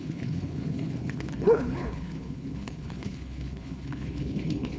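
Steady rain with scattered sharp drop ticks. About one and a half seconds in, a short cry that rises and falls in pitch stands out as the loudest sound.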